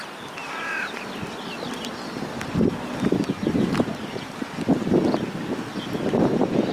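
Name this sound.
footsteps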